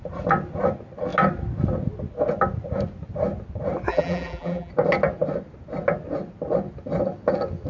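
Lawn tractor trailer hitch being worked on by hand: a run of irregular light metal clicks and clunks, about two or three a second, with a short scrape about three and a half seconds in.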